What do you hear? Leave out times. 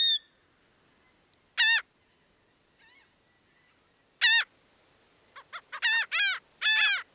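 Laughing gull calls.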